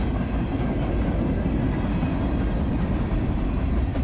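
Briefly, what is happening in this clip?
A long freight train's cars rolling steadily past close by: tank cars, centerbeam flatcars and open-top hoppers with their wheels running over the rails. A dense low rumble carries a few thin steady high tones above it.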